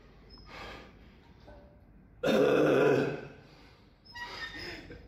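A man's heavy, forceful breathing between deadlift reps: one loud exhale with a sudden start about two and a half seconds in, and a shorter breath near the end.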